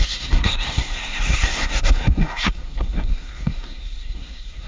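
Handling noise from a small camera being moved about and pressed against things: rubbing and scraping with several knocks over the first three seconds, quieter knocks after, and a low rumble underneath.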